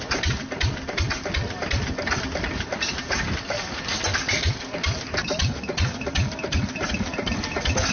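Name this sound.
piston pump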